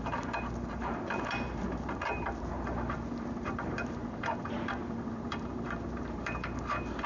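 Light, irregular metallic clicks and taps of a half-inch bolt and serrated flange nut being fitted and threaded by hand into a steel rock slider, over a low steady hum, with a short hiss at the very start.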